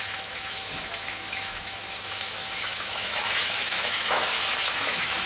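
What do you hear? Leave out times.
Spoonfuls of batter frying in hot oil in a frying pan, a steady sizzle with an occasional pop.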